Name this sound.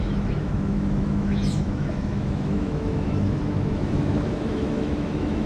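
hum and birds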